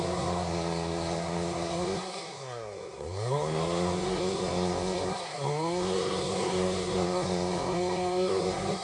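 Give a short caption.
Stihl MS 381 two-stroke chainsaw running at high revs while ripping lengthwise through a log. Its revs dip sharply and climb back several times.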